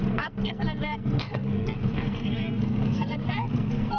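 Steady low drone of a bus engine and road noise heard inside the passenger cabin, with voices talking over it.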